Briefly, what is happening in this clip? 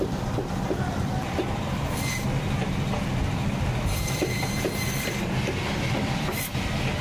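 Electric band saw running with a steady hum as its blade slices through large pangas catfish, with short high hissing bursts now and then as the blade cuts.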